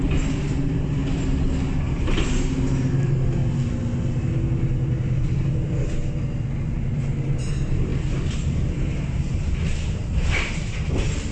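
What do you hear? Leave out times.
Engine of a VDL double-decker bus with a Wright Pulsar Gemini body, running with a blown exhaust, heard from the upper deck as the bus drives. The engine note rises and falls several times.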